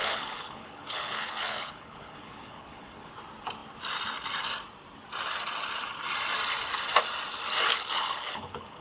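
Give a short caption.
Brother KA-8210 intarsia carriage pushed by hand across the metal needle bed of a Brother KH-910 knitting machine, knitting row after row.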